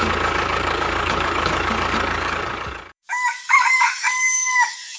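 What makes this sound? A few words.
rooster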